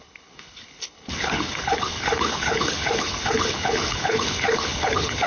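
Hand pump of a pump-up garden sprayer being worked to pressurise it, at about two and a half strokes a second, with a squeaky note on each stroke. The pumping starts about a second in.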